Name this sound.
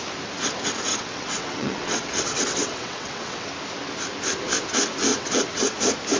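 pencil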